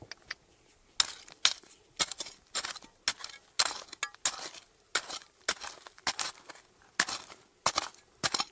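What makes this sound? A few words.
clinking impacts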